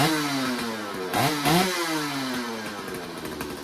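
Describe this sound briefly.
Stihl 023 C two-stroke chainsaw engine catching on the starter pull.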